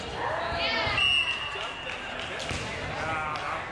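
Volleyball being played at the net in a rally: several dull knocks of hands striking the ball, with players' raised voices calling out around them.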